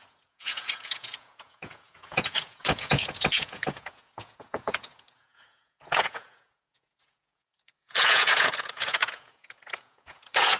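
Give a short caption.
Irregular rustling, crackling and clicking of small objects being handled close to a Ring Floodlight security camera's microphone.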